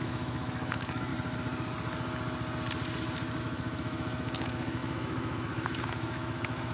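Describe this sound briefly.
A small engine running steadily at a constant speed, with a few sharp cracks of dry branches being handled.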